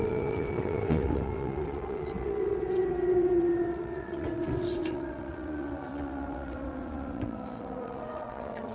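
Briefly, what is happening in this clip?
Running sound heard aboard a Seibu 2000 series electric train (set 2085F): the traction motors and gears whine over the wheel rumble, with a few sharp knocks. For the first part the whine holds its pitch at speed.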